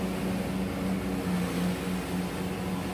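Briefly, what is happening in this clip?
Excavator's diesel engine running at a steady pitch while the machine digs and swings a bucket of soil, heard close from the operator's cab.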